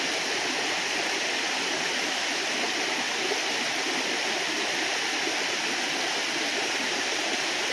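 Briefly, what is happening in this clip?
Creek water cascading over small rock ledges and a low stone weir: a steady rushing and splashing that holds an even level throughout.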